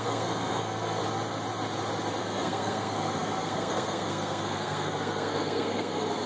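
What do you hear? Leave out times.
Piston engine and propeller of a single-engine high-wing light aircraft running steadily, heard from inside the cabin on the approach to land.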